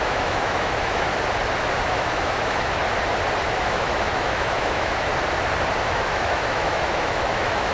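Steady, even outdoor hiss with no distinct sounds in it.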